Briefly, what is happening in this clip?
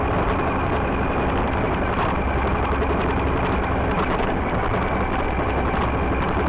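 RC car running along a concrete sidewalk, heard from the camera riding on it.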